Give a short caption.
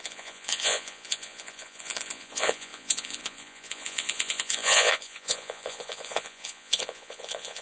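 Irregular light clicks and clinks of small metal parts and tools being handled, with a few short runs of quick clicking.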